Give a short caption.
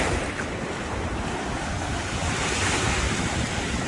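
Small waves breaking and washing up a shallow sandy shoreline, the surf swelling in several surges.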